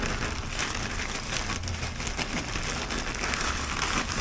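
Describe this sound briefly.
A thin plastic bag crinkling and rustling as a pork chop is shaken and worked around inside it in dry breading mix.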